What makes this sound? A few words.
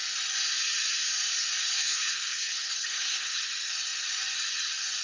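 angle grinder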